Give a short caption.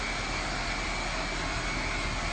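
Corded electric car polisher with a foam pad running steadily on the paintwork.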